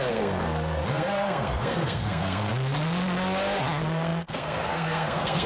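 Rally car engines driven hard: the engine note falls and climbs several times as the car brakes, changes gear and accelerates away. An abrupt cut about four seconds in leads to another car holding a steady high engine note.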